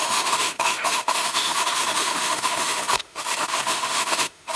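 Toothbrush bristles scrubbing a radio control knob fast and without a break, a dense hiss that stops briefly about three seconds in and again about four and a half seconds in.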